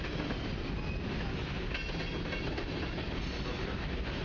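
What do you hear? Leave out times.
Freight train of covered hopper cars rolling steadily past, its steel wheels running over the rails in an even, continuous rumble.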